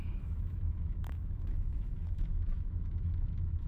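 Steady low rumble of a car's engine and road noise, heard from inside the moving car's cabin, with a single sharp click about a second in.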